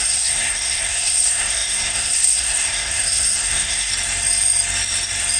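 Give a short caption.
Cordless drill running steadily while it spins a spring-loaded stone cylinder hone inside an oiled 250cc ATV cylinder bore. The stones scrape the bore wall with a scraping that pulses in a steady rhythm, breaking up the glazed bore and laying a cross-hatch.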